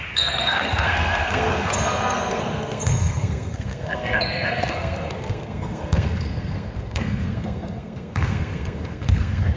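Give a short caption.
A basketball being dribbled and bounced on a hardwood gym floor, with short, high sneaker squeaks and players' voices calling out around it in a large sports hall.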